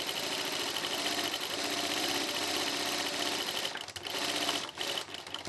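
Juki DDL-900B industrial lockstitch sewing machine stitching steadily, sewing gathers into a single layer of fabric through a gathering foot. About three and a half seconds in it runs stop-start for the rest of the time.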